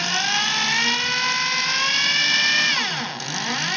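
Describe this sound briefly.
Bosch GSB 18-2 RE impact drill running at low speed with an M5 cobalt (HSS-Co) bit, drilling out a hardened steel screw.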